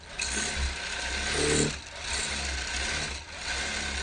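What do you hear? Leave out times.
Longarm quilting machine stitching freehand, a faint running rattle over a steady low motor hum.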